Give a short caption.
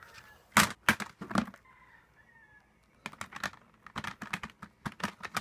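Plastic CD jewel cases clacking against one another as they are shuffled by hand: sharp, irregular clicks, some single and some in quick clusters.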